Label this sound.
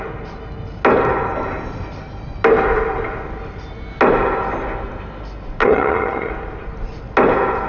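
metronome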